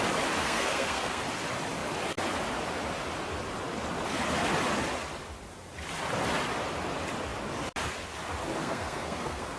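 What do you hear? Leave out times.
Small sea waves breaking and washing up onto a sandy beach.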